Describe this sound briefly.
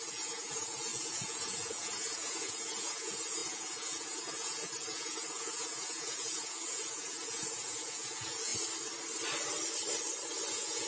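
Gravity-feed spray gun spraying paint with compressed air: a steady high hiss that swells and eases as the trigger is worked, over a steady low hum.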